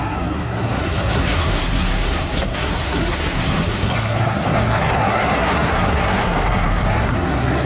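Heavy machine's engine running, a steady low rumble, with a louder rush of noise from about four and a half to seven seconds in.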